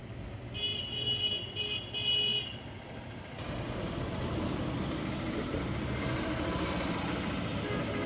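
A horn sounds in three short blasts over a steady low engine hum, then a louder rushing rumble builds up about three and a half seconds in and holds.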